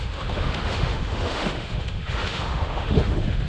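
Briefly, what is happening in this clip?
Wind buffeting the microphone over sea water slapping against a jet ski's hull, an uneven rushing that swells louder a few times.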